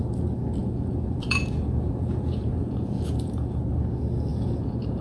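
Close-up chewing of a bite of beef burrito: soft wet mouth sounds with a few short clicks, the sharpest about one and a half seconds in. A steady low hum lies underneath.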